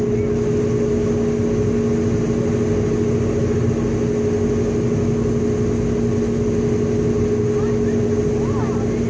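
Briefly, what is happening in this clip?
Twin Caterpillar 16-cylinder turbocharged diesels of a Damen ASD 2411 harbour tug running steadily underway, heard on board.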